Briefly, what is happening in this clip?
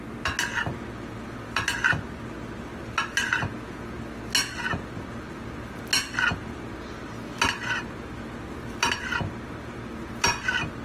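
Kitchen knife slicing through banana and strawberry.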